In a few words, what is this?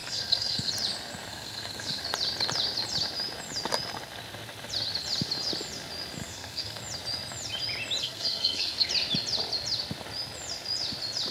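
bird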